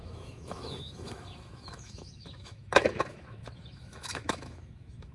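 Skateboard landing hard on an asphalt street, a quick cluster of clattering cracks about halfway through, then two more wooden clacks about a second and a half later. Birds chirp faintly in the background.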